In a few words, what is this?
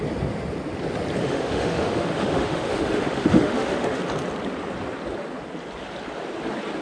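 ocean waves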